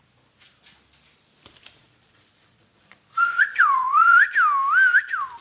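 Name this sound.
parrot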